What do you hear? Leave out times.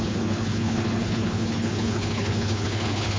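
Cessna 172's piston engine and propeller running steadily in cruise flight, a constant drone heard inside the cabin.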